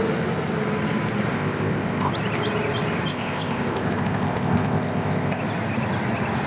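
Canada goose grazing at close range, its bill plucking at the grass in faint soft clicks, over a steady outdoor background with a few brief faint chirps near the middle.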